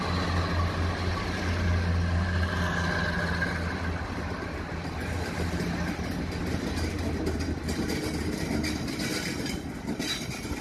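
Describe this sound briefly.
Diesel locomotives passing.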